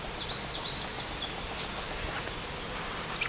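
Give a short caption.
Honey bees buzzing steadily around an opened hive, from a colony the keeper finds a little hot (defensive).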